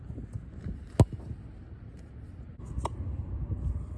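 A soccer ball striking something: one sharp, loud hit about a second in and a weaker one about three seconds in, over a low steady rumble.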